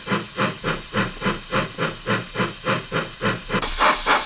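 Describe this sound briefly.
Model steam locomotive exhaust from a DCC sound decoder (Wheeltappers 1P steam sound) played through small model-railway speakers.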